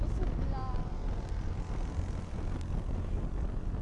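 Motorcycle riding noise: loud, steady wind buffeting on the microphone over engine and road rumble, with a faint voice about a second in.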